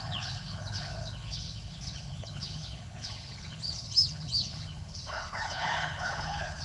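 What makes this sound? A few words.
rooster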